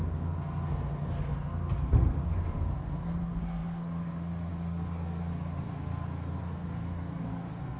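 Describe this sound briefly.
Steady low mechanical hum, like an engine running.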